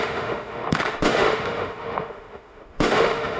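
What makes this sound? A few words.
firework battery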